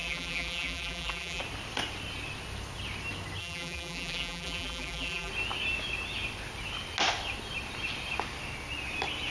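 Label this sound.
soldier drill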